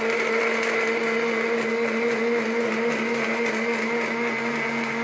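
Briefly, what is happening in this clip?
Electric countertop blender running steadily at full speed, its motor holding an even hum while it purées falsa berries with chilled water into juice.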